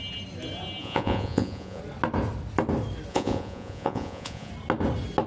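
Butcher's cleaver chopping goat meat on a round wooden block: a run of about ten sharp chops, roughly two a second, starting about half a second in.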